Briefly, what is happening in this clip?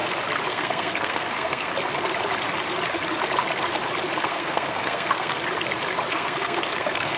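Steady running water, an even rushing and trickling with no tune or beat and small irregular peaks in level.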